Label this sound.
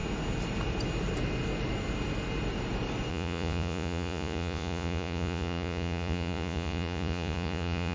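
machine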